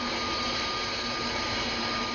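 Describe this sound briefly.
Twin turbofan engines of an IndiGo Airbus A320-family jet running on the runway: a steady whine with a high tone over a rushing noise.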